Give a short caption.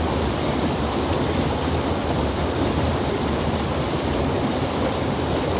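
Small rocky creek rushing and splashing over boulders in a shallow cascade of rapids, a steady, unbroken rush of water.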